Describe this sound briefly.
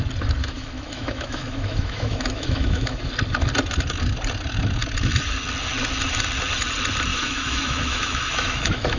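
A cyclocross bike ridden at race pace, with wind rumbling on the microphone over steady tyre noise and the rattle of chain and frame on rough, dry ground.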